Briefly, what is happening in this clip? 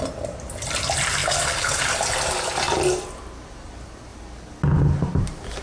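Hot water poured from an electric kettle into a pot.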